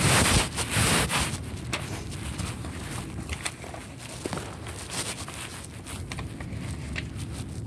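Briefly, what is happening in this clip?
Paper printouts in a binder being handled and passed over close to the microphone: irregular rustling and crackling with scattered clicks.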